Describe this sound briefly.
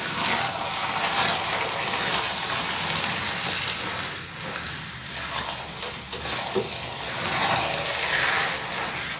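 Wooden spatula stirring and folding sticky glutinous rice and brown sugar in a hot pan, with a soft sizzle and occasional scrapes and clicks against the pan.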